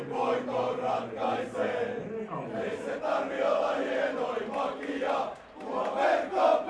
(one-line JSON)
{"title": "Raatin stadion, Oulu, Finland - AC Oulu supporters celebrating a goal", "date": "2020-08-01 18:41:00", "description": "AC Oulu supporters celebrating a game winning goal scored by the home team at the final moments of the first-division match against Jaro. Zoom H5, default X/Y module.", "latitude": "65.02", "longitude": "25.46", "altitude": "1", "timezone": "Europe/Helsinki"}